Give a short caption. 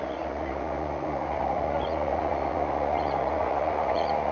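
Waterside outdoor ambience: a steady low rumble.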